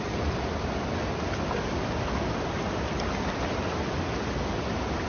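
Mountain stream rushing over rocks in shallow rapids: a steady, even rush of water.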